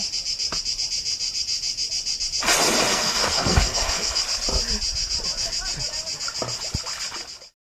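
Insects shrilling in a high, fast and evenly pulsing chorus. About three seconds in, a rushing noise joins it. The sound cuts off suddenly near the end.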